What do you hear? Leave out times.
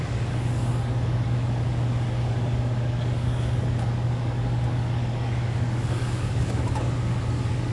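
Gas furnace running: a steady, unchanging low motor hum with an even rush of air over it.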